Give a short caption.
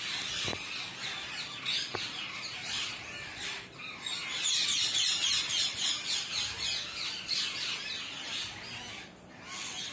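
Male rose-ringed parakeet calling.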